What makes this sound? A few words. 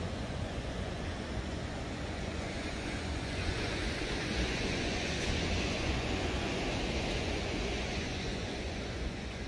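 ocean waves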